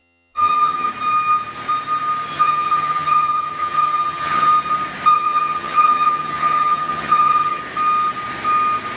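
A fire engine's reverse alarm beeping about twice a second over the truck's running diesel engine as it backs into the station bay. It starts about half a second in.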